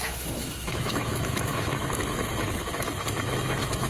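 Soaked rice scraped off a steel tray with a spatula and dropped into a large pot of boiling stock, a brief rushing splash for about the first second. Then the pot bubbles steadily with many small pops and crackles.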